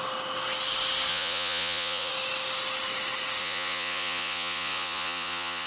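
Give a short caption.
A high-power vacuum running at a steady whine over a rush of air, its hose held at a blower engine's exhaust port to draw out loosened carbon.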